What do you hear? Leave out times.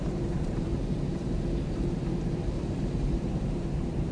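Cabin noise of an Airbus A320-214 taxiing, heard from a window seat over the wing.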